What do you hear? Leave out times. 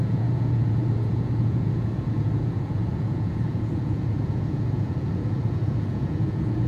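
Steady cabin noise inside a Boeing 777-200 descending on approach: a constant low drone from its Pratt & Whitney PW4000 engines under the rush of airflow.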